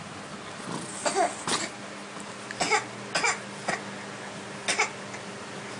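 Toddler making a string of short vocal sounds, about seven brief cries or coughs spread a second or so apart, with a few low knocks near the end.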